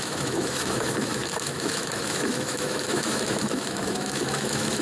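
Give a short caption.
Heavy rain pattering on a car's roof and windshield, heard from inside the cabin: a dense steady patter with many sharper individual drop hits.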